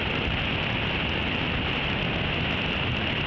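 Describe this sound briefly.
Mountain river in flash flood, swollen by heavy rain and snowmelt: fast, muddy floodwater rushing loudly and steadily.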